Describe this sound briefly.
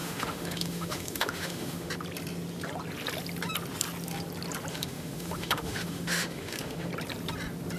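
Double-bladed kayak paddle strokes in calm water: blades dipping and dripping, with frequent small clicks and knocks, over a steady low hum.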